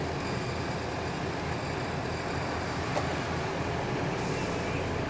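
Steady lorry engine idle and cab ventilation fan heard from inside an HGV cab, with a single click about three seconds in.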